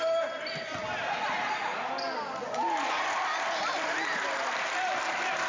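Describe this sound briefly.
Indoor basketball game sounds.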